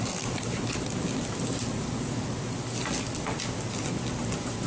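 Hand wire strippers gripping and pulling the insulation off the end of a thick wire: a few scattered small clicks and scrapes.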